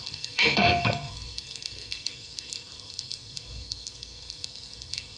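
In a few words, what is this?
frying pan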